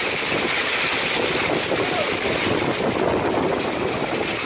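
Heavy wind-driven rainstorm: a steady roar of rain pelting the pavement and parked cars, with strong wind gusts buffeting the microphone.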